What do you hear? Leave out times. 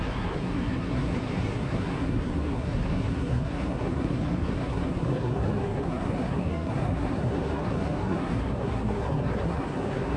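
TVS Apache RR 310 motorcycle riding at speed, engine running under heavy wind rush on the helmet microphone.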